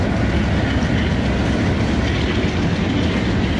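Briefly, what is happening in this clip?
Norfolk Southern freight train rolling slowly past at restricted speed.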